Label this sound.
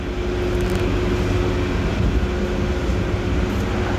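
background rumble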